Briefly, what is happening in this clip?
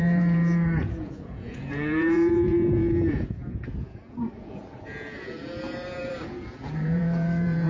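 Cattle mooing repeatedly: about six long moos, some low and some higher-pitched.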